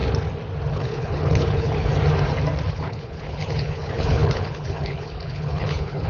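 Eggplant omelette sizzling and crackling in hot oil in a frying pan, with a steady low hum underneath.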